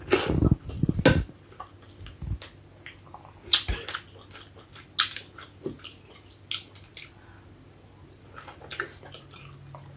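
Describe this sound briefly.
Close-miked eating sounds of fufu with egusi soup: scattered wet mouth smacks and chewing clicks.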